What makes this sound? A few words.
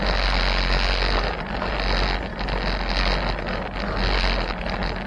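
wind noise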